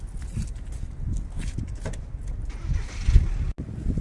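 Low, uneven rumble of street traffic, with a few light handling clicks and a short cut-out of the sound near the end.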